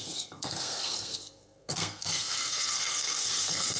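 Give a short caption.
Wire whisk stirring grated gruyère into a thick mornay sauce in a stainless steel saucepan.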